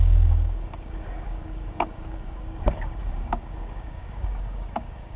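Muffled underwater noise heard through a camera housing while a freediver swims. A low rumble of water moving past dies away after about a second. What is left is a quieter hiss with about five sharp, spaced-out clicks.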